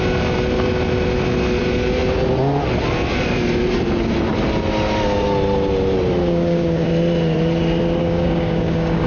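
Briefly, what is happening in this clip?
Dune buggy engine heard from the cockpit while driving on sand, its pitch rising and falling with the throttle.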